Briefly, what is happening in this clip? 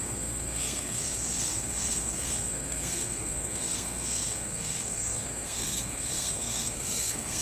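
Insects singing in a steady high-pitched drone.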